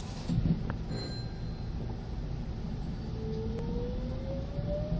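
Hanshin 'Jet Car' electric train accelerating hard, heard from the cab: a low running rumble with an electric drive whine that climbs steadily in pitch from about halfway through as the train gathers speed. A short knock comes about half a second in and another near the end.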